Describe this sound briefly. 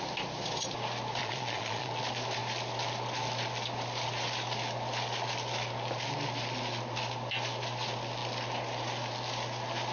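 Hot oil sizzling in a deep fryer.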